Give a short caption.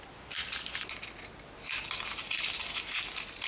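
A cardboard product box being opened and its packaging handled by hand: an irregular run of taps, scrapes and rustles.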